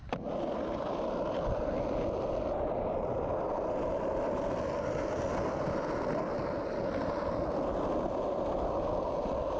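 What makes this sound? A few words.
skateboard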